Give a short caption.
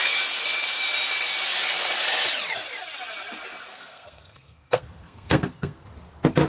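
Ryobi sliding miter saw cutting through PVC pipe.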